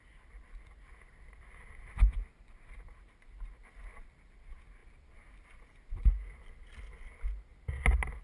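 Mountain bike rolling fast down a dirt trail, heard from a helmet-mounted camera: steady tyre and wind rumble, with three loud thuds as the bike hits bumps and lands, about two, six and seven and a half seconds in.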